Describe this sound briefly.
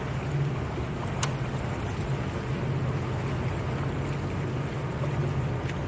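Motorboat engine running steadily with a low hum while under way, over the rush of water along the hull.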